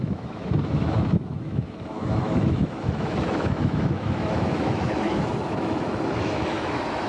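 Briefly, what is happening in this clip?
Marine One, a Sikorsky VH-3D Sea King, with its twin turbine engines and main rotor running just after touchdown.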